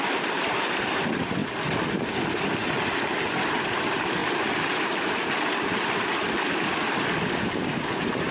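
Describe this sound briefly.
Tiered decorative fountain splashing steadily: low bubbling jets and water spilling over a ledge into the basin below.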